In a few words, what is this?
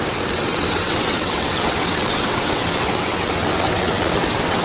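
rushing water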